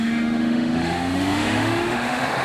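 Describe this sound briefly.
Hillclimb race cars driven hard past the roadside, their engines revving high and dropping back with each gear change, so the note rises and falls many times.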